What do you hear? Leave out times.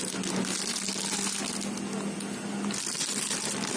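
Clear plastic packaging bags crinkling and rustling as they are handled.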